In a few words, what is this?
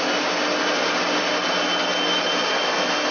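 dog chewing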